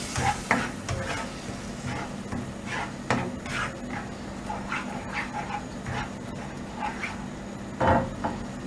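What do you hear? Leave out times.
Tomato and soy sauce sizzling in a nonstick wok while a plastic spatula stirs it, with repeated knocks and scrapes of the spatula against the pan.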